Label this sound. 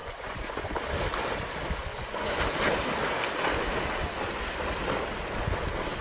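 water splashing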